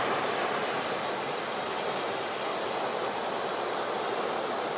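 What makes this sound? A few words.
sea waves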